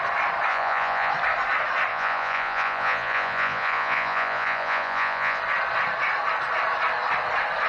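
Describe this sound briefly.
Model railway trains running round the layout.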